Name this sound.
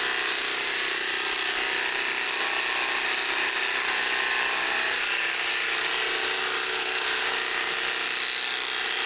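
hair clippers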